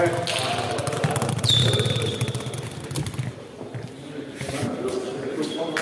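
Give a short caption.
Woven sepak takraw ball being kicked and bouncing on the hard sports-hall floor, a scatter of sharp knocks, with players' voices calling out, all echoing in the large hall.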